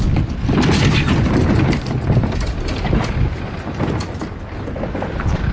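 Kayak trolley wheels rolling over concrete and grit, with the loaded fishing kayak and its rods and gear rattling on the trolley.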